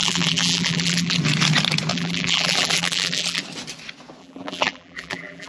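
Foil Pokémon booster-pack wrapper crinkling as it is torn open: a dense crackle for about three and a half seconds that thins to a few scattered clicks.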